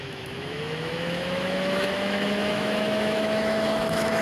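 Electric radiator cooling fan from a Tata Indica, powered straight from a 12-volt battery, spinning up: a motor whir that rises in pitch over the first couple of seconds, then holds steady while growing louder. The fan motor is working. A few light clicks come near the end.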